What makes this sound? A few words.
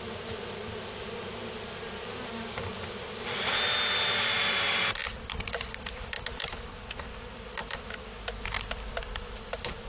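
honeybees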